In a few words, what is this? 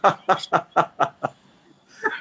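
laughter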